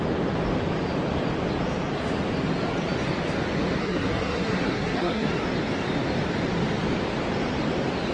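Steady rushing outdoor noise that stays even throughout, with no distinct events.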